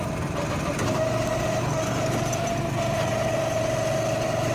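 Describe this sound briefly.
Go-kart's small petrol engine running steadily at speed.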